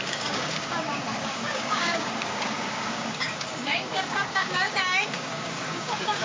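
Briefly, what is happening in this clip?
Large stainless-steel stock pots boiling, a steady rushing noise, with scattered short clinks of a metal ladle and strainer against the pots.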